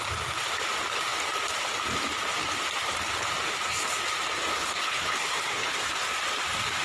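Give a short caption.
Heavy rain falling steadily on banana leaves and the ground, with scattered drops ticking close by.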